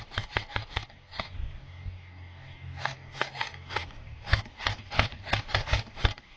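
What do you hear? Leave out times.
Airsoft M4A1 electric rifle firing repeated strings of rapid shots, each string a quick run of sharp cracks over the gearbox's whine, with short pauses between strings.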